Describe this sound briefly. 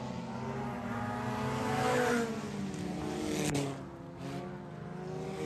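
Several stock car engines racing on a dirt oval, their pitches rising and falling as they rev and lift around the track.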